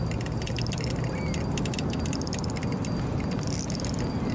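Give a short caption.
Shimano Stella 2500 spinning reel being cranked, with fast, fine clicking over a low steady rumble.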